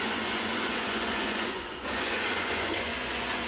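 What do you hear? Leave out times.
VANiGO robot vacuum running over a wooden floor, giving a steady whirr from its motor and brushes as it takes in scattered dry cat food, with a few sharp clicks.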